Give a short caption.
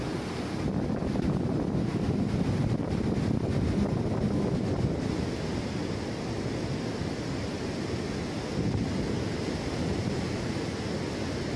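Loud, steady rush of a fast-flowing river running through rapids.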